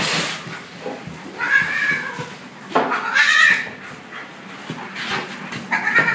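A cat and a German Shepherd tussling on a tiled floor, with three short high-pitched animal cries, the middle one loudest.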